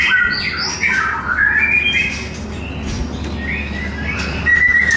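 White-rumped shamas in aviary breeding cages giving many short chirps and calls, with a louder run of calls near the end.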